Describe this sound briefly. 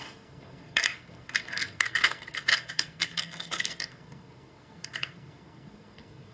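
Small hard clicks and clinks of a small screwdriver, tiny screws and metal tool against 3D-printed plastic parts during hand assembly.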